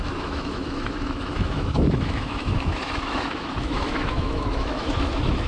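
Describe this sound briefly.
Wind buffeting the microphone over the rattle and knocks of an e-mountain bike riding rough singletrack, with a steady low hum from the bike's Tongsheng TSDZ2 mid-drive motor that comes and goes.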